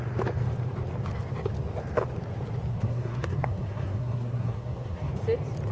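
Footsteps of a person and a large dog walking on asphalt: a few scattered sharp taps and clicks over a steady low background noise.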